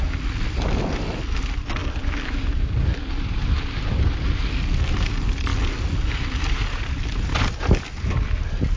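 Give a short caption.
Wind buffeting an action camera's microphone as a mountain bike rides a dirt singletrack, over tyre noise on the dirt. The bike knocks and rattles over bumps.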